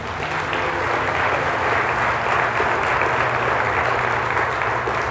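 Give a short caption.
An audience applauding.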